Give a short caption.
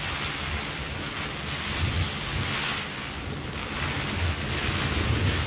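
Heavy rain pattering on a clear plastic umbrella overhead in a steady hiss, with irregular low rumbles of wind buffeting the microphone.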